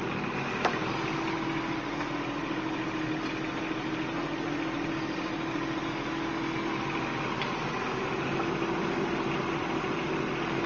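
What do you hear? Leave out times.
Bobcat 418 mini excavator's diesel engine running steadily while it digs, its note varying slightly as the hydraulics work, with a couple of sharp knocks.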